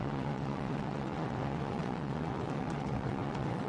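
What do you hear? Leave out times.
Steady engine and tyre noise heard from inside a car cruising along a paved highway.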